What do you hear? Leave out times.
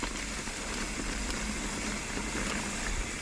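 Mountain bike riding down a dirt trail: wind buffeting the microphone over a steady rumble of tyres on the ground, with scattered knocks and rattles from the bike.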